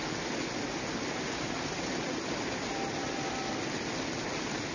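Muddy river water pouring over the concrete lip of a small weir and foaming over rocks below it: a steady, full rush of falling water.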